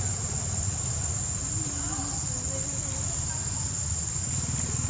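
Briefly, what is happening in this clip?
Insects shrilling in one unbroken high-pitched tone over a low background rumble.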